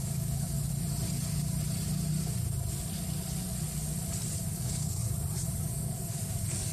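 Outdoor background: a steady low rumble under a faint high hiss, with a few faint short ticks in the second half.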